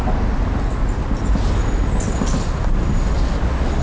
cologne, aachenerstrasse, small dog
kleiner dackel mit klingelndem halsband, läuft und pinkelt auf den bürgersteig, läuft weiter
soundmap nrw: social ambiences/ listen to the people - in & outdoor nearfield recordings